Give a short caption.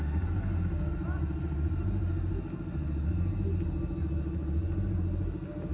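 Loud, bass-heavy drone from a concert PA system, its low end pulsing unevenly throughout, with crowd chatter underneath.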